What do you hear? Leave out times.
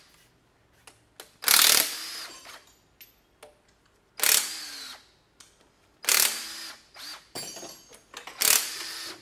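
Cordless impact wrench hammering bolts loose on a Ford 289 V8 cylinder head.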